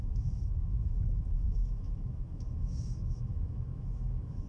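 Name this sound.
car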